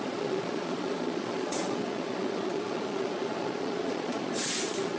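Spray gun hissing in two short bursts, a brief one about one and a half seconds in and a louder, longer one near the end, over a steady background hum.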